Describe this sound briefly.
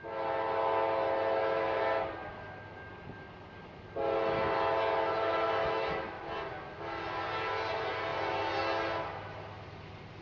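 An approaching diesel locomotive sounds its multi-chime air horn in long blasts.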